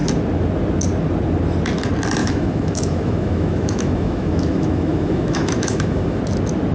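Small wooden stamp game tiles clicking against each other and the box as they are picked up one at a time and dropped into an open palm: light, irregular clicks.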